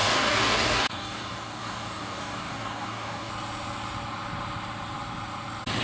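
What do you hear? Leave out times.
Bizon Super Z056 combine harvester running while threshing rapeseed: a steady hum from its diesel engine mixed with the rattle of the threshing machinery.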